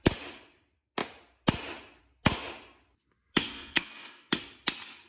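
Hammer blows on the end of a worn UTV transmission output shaft, driving it out of a bearing held in a bearing separator: about eight sharp metallic strikes at uneven intervals, each ringing briefly.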